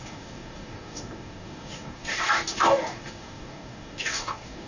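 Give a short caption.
Water splashing in a bathtub as a person moves about in it.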